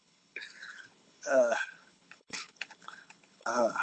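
A lull in conversation. A short hummed voice sound comes about one and a half seconds in, a few faint clicks and taps follow, and a hesitant 'uh' is spoken near the end.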